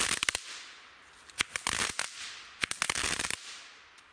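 Keller Power Balls ground firework going off in three quick bursts of crackling bangs, each under a second long and about a second apart, with a fading hiss after the last.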